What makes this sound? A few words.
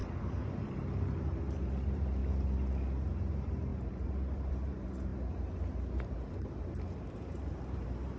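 urban ambience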